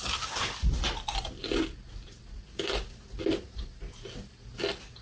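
Biting into and chewing a piece of flour-coated fried chicken: a run of soft, irregular crunches, several a second at first and sparser toward the end.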